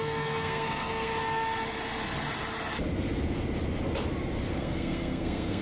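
CNC router spindle carving particle board: a steady rushing noise with a high whine on top, the whine fading out shortly before the sound cuts off. About three seconds in, it changes abruptly to a duller, lower steady machine hum, with a single click a second later.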